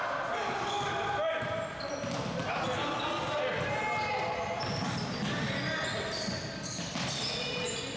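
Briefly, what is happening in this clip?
Basketball bouncing on a hardwood gym floor during play, with players' and spectators' shouts echoing in the gym.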